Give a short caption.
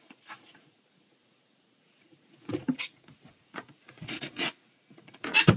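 A cat moving about inside a wooden chest drawer: irregular knocks, scrapes and rubbing against the wood.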